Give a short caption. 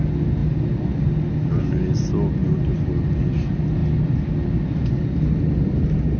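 Steady low hum and rumble of an airliner's jet engines heard from inside the cabin as the plane taxis, holding an even level with no spool-up.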